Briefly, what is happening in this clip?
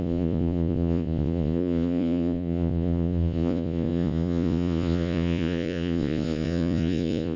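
Motocross bike engine under hard riding, revving up and dropping off again and again as the rider accelerates, shifts and backs off through the track, heard loud from on the rider's helmet.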